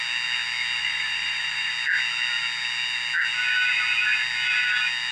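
Frogs croaking: two short separate calls, then a quick rattling run of calls about three and a half seconds in.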